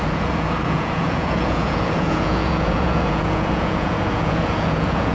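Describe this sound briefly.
Low-emission diesel switcher locomotive's engine running with a steady drone and hum as the locomotive moves slowly along yard track.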